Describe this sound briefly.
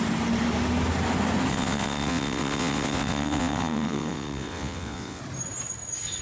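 Front-loader garbage truck with a Curotto-Can cart arm, its engine running with a pitched whine that rises and falls as it revs to drive the hydraulics.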